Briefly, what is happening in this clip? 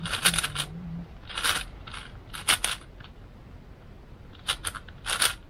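A 6x6 speedcube being turned during a solve: faint, short scratchy sounds of plastic layers turning, in quick runs of several moves with brief pauses between them.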